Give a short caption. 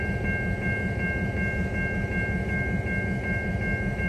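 Two EMD GP38-2 diesel locomotives rumbling past at low speed.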